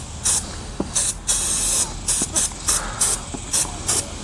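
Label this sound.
spray bottle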